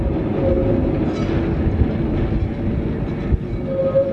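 Single-deck electric tram (Dudley, Stourbridge & District No. 5) running along its track, with a steady rumble of wheels on the rails and a brief squeal about four seconds in.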